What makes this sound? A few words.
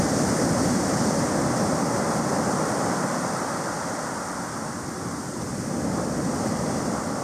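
ocean waves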